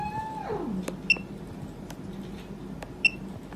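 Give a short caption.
Handheld OTDR tester's keypad beeping as its buttons are pressed to step through the menu: six short, identical high beeps at uneven intervals, with faint key clicks.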